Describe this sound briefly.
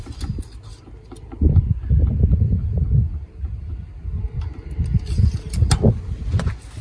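Uneven, gusting low rumble of wind and handling noise on a handheld microphone.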